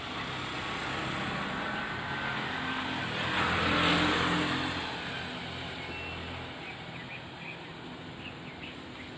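Road traffic: a vehicle passes close by, its engine hum and tyre noise swelling to a peak about three to four seconds in and then fading.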